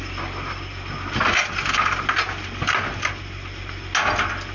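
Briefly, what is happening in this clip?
Sharp metal clanks and rattles from a tipped-over truck's steel body and chains as a crane tow truck pulls it back upright onto its wheels, over a steady low engine hum.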